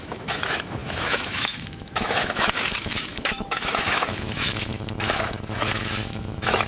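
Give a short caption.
Spade digging into stony beach shingle: irregular crunching and scraping of gravel and stones, stroke after stroke.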